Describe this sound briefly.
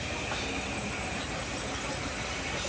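Sawmill band saw running steadily as it cuts through a large log.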